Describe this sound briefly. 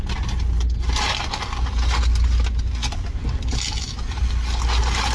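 Someone eating a hard-shell crunchy taco: irregular bouts of crunching and wrapper-paper rustling, with pauses between them, over a low steady rumble.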